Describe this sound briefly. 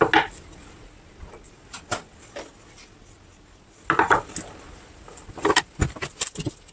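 Small hardwood offcuts clacking and knocking as they are handled and dropped one by one into a wooden box.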